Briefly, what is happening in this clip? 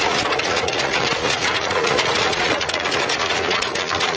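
Hail falling with rain: a dense, steady clatter of hailstones pelting the ground.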